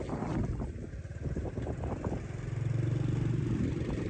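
Small motorcycle engine running steadily while the bike rides along, with a few short knocks and rattles in the first couple of seconds and the engine getting louder about three seconds in.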